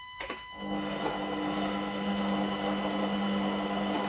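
Bosch Cookit kitchen machine running steadily while cooking, its 3D stirrer turning at speed 4 at 100 °C: an even low hum that starts about a second in, after a single click.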